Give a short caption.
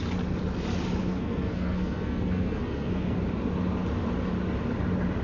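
A ship's engine droning steadily, a low hum that holds one pitch.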